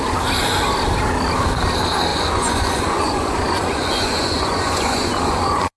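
A flock of sandhill cranes calling in flight, with many rolling, rattling calls overlapping in a continuous chorus. The sound cuts out for a moment near the end.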